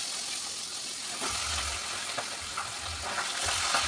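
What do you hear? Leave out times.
Pabda fish frying in hot oil in a steel wok, a steady sizzle, with a metal spatula stirring and knocking against the pan.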